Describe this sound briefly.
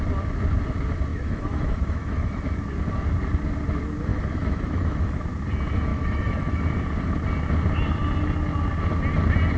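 Vehicle under way on a road, heard from an onboard camera.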